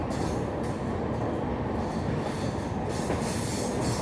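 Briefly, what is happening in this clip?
Express train coaches running through a tunnel: a loud, steady roar of wheels on rail that echoes off the tunnel walls, with a high wheel screech coming and going on the curving track.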